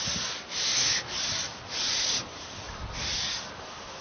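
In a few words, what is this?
fishing pole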